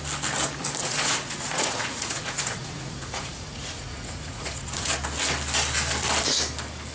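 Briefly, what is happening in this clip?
Wrapping paper crinkling and tearing as a black Labrador retriever chews and rips it open, in irregular crackles and rustles.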